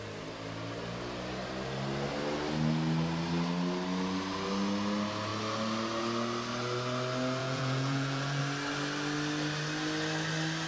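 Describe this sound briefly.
BMW M2 G87's twin-turbo 3.0-litre straight-six, breathing through an Akrapovic slip-on exhaust, in a full-throttle dyno pull in fifth gear. The engine note rises steadily in pitch and grows louder as the revs climb to high rpm.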